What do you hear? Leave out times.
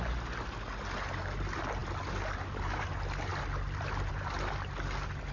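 Diesel engine of a JCB 3DX backhoe loader running steadily while the machine moves in shallow muddy water.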